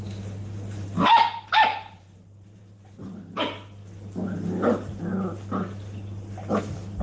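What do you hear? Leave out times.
Pembroke Welsh Corgi puppy barking in short, sharp, high yaps, about a dozen spaced out, some in quick pairs.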